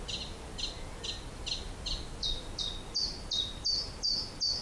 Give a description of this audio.
I'm no birder but I think that this is a Chiff Chaff enjoying the sunshine at the height of Spring, during the Covid-19 Lockdown in Norfolk in the UK. Recording made by sound artist Ali Houiellebecq.